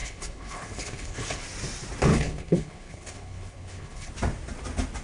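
Boxer dog moving about on carpet with a plush toy: soft scuffling and scattered light clicks, and two loud thumps about half a second apart near the middle.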